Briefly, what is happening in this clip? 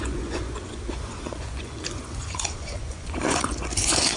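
Close-up chewing of a crisp dressed salad of lettuce, carrot and red cabbage, with irregular crunches.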